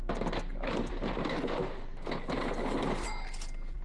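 White plastic storage drawer tower being handled and moved, with repeated knocks and clatter from its loose drawers and plastic frame.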